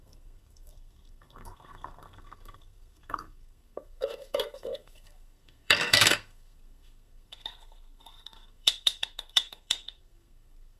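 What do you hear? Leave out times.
Acetic acid poured into a small glass jar of rusty lighter parts, with sharp clinks against the glass.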